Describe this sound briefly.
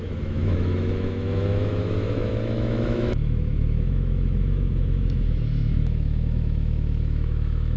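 Suzuki GSX-S1000 inline-four motorcycle engine under way with wind noise, the revs climbing, dropping at a gear change and climbing again.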